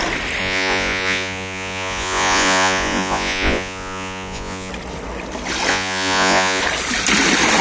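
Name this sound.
sea waves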